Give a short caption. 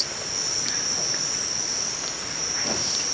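A chorus of insects: a steady, high-pitched trilling.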